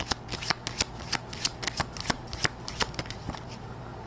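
Tarot cards being shuffled by hand: an irregular run of crisp card snaps and riffles, about three or four a second.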